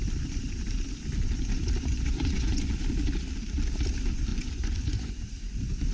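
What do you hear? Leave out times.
Wind rumbling on a helmet- or bike-mounted GoPro's microphone while riding a mountain bike down a dirt trail, with tyre noise and small rattles from the bike. The level dips briefly a few times.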